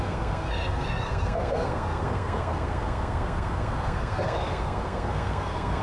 Soundscapes > Urban
AMBSea-Summer Under the Perdido Pass Bridge, passing traffic, sea gulls, wind, morning QCF Gulf Shores Alabama Zoom H1n
Underneath the bridge at Perdido Pass, Alabama Gulf Coast. Overhead traffic, wind, gulls. Beach nearby
beach, bridge, seagulls, traffic, wind